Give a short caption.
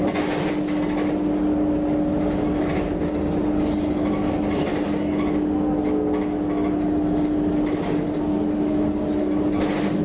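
Interior of a Heuliez GX 327 city bus under way, heard from the rear seats near its Iveco Cursor 8 diesel engine and ZF Ecomat automatic gearbox. There is a steady drone with an engine note that rises and falls, and short rattles from the body and fittings.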